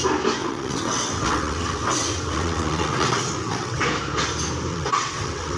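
Komatsu bulldozer's diesel engine running steadily under load, with repeated clanking and clattering from its steel tracks and the rock it works, and a wheel loader's engine running alongside.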